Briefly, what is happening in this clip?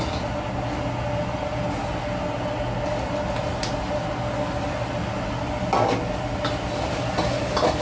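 Gas wok burner running at high flame with a steady rush, while a metal ladle clinks and scrapes against the wok as meat is stir-fried.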